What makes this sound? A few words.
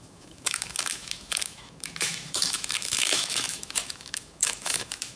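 card pack wrapper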